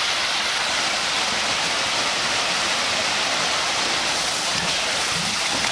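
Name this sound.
water splashing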